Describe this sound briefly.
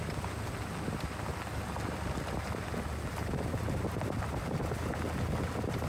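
Off-road vehicle driving along a gravel dirt road.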